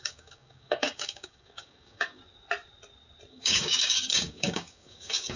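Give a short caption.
Thin aluminium can sheet crinkling and clicking as its scored edges are pressed over by fingers, in scattered sharp clicks.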